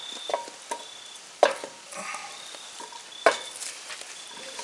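Seasoned sliced potatoes being scraped out of a bowl into a cast-iron Dutch oven. A handful of sharp clacks of the bowl and slices against the pot, the loudest just under one and a half seconds in and again about three seconds in. Between them is a soft sliding scrape as the sticking slices come loose.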